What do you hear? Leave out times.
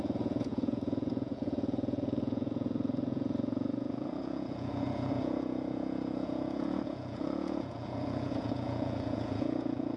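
Dirt bike engine running steadily while being ridden.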